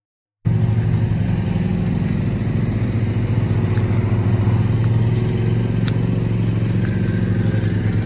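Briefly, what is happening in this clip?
A vehicle engine runs steadily with a deep hum.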